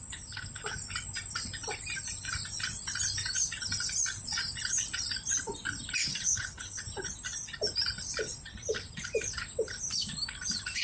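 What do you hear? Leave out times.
Yellow bittern chicks begging in the nest: faint, rapid chirps and ticks.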